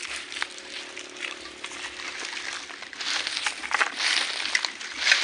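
A pack of dogs crowding in at feeding time, rustling and crackling through dry leaves, with short scrapes and clinks of a spoon in a metal pot of dog food. The rustling and clinks get busier about two thirds of the way through.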